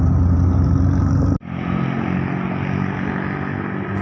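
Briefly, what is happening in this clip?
Road traffic passing close by: a loaded dump truck's diesel engine running slowly with a low, steady hum among passing cars and motorcycles.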